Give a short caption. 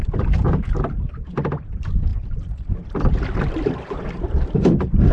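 Wind buffeting the microphone and sea water slapping against the hull of a small outrigger boat, with a few sharp knocks.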